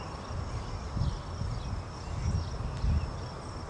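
Steady high-pitched insect trill from the grass, with irregular low rumbling thumps underneath.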